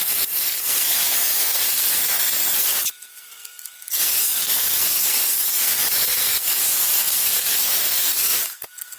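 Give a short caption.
Turning gouge cutting into a spinning root block on a wood lathe: a steady loud hissing shear of wood.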